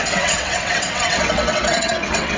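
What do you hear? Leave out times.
A stadium crowd ringing many cowbells at once, a dense and continuous clanging that does not let up.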